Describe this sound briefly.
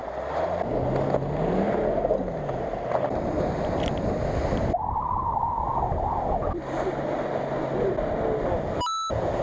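Off-road 4x4 SUVs driving through water and wet snow: a steady rushing and splashing of water.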